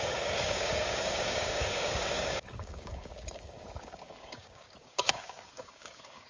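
Onions, meat and spices sizzling in an aluminium pressure cooker over a wood fire: a steady hiss that stops abruptly about two and a half seconds in. After it, faint crackling from the fire and a single sharp tap about five seconds in.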